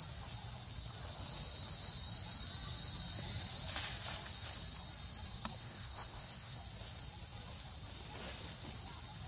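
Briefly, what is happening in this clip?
Dense insect chorus.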